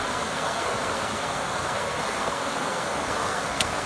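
Steady rush of river water tumbling over a shallow rocky rapid. A brief click comes near the end.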